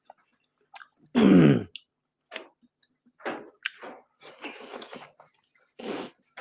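Close-up eating sounds of people chewing and smacking their lips, in short irregular bursts. About one and a half seconds in comes one loud, short vocal sound that falls in pitch.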